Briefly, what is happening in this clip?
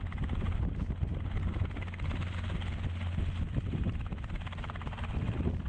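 Robinson light training helicopter hovering low and turning on the spot: a steady rotor beat over the piston engine's drone.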